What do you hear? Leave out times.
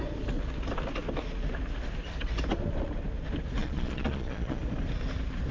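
Wind buffeting the microphone of a mountain bike being ridden on a dirt singletrack trail, with frequent small knocks and rattles from the bike over rough ground.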